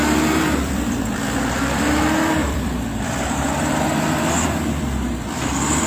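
Dump truck's diesel engine revving up and falling back several times over a steady low rumble.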